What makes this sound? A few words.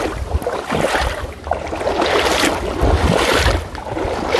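wading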